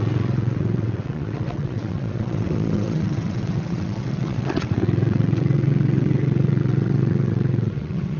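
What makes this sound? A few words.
motorcycle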